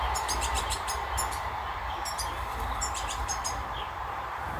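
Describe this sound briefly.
Small finches, European goldfinches, chirping and twittering in quick high clusters.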